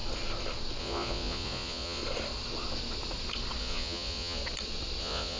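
Close-up eating sounds: fried chicken drumstick meat being pulled from the bone by hand and chewed, with soft wet mouth noises and two sharp clicks in the middle.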